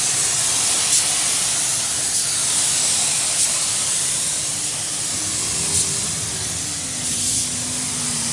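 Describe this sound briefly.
Sagola gravity-feed paint spray gun spraying paint.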